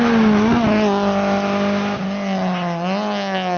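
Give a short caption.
Rally cars driven hard through a tarmac corner one after another.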